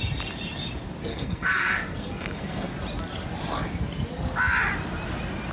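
A crow cawing three times, a call every two to three seconds, over a faint low background rumble.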